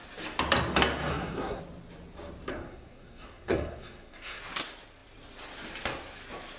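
Metallic clunks and knocks as a heavy 8-inch grinder wheel is fitted onto the grinder's spindle by hand. A burst of knocks comes about half a second in, then three single sharp knocks spaced about a second apart.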